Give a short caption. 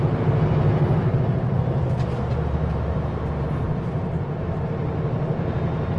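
Kenworth W900L semi truck driving on the highway, its diesel engine running steadily under road noise, heard from inside the cab.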